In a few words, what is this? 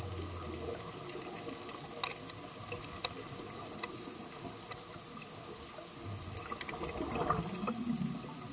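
diver bubbles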